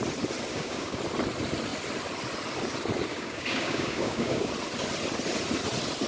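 Wind buffeting the microphone in a steady, gusting rumble over Lake Erie waves breaking on the shore, with a brief louder wash of surf a little before the middle.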